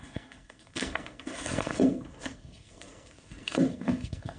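Handling of a Gala Quick Spin mop's head and microfibre refill in its plastic bucket: a few sharp plastic knocks, the loudest about two seconds in, with a brief rustle just before it.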